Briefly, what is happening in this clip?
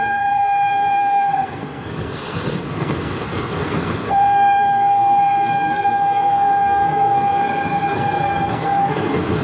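Horn of a WAG-5 electric locomotive sounding two long blasts on one steady note.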